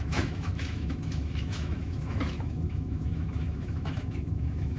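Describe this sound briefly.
Steady low hum with scattered light knocks and scrapes of a knife working on a cutting board as a bone-in ham is cut into its muscles.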